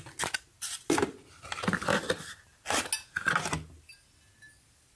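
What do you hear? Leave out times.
Styrofoam packing and cardboard box flaps scraping and rustling in a quick series of rubbing strokes as a ceramic mug is unpacked.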